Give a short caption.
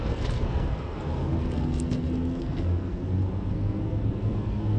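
City street traffic heard from a moving bicycle.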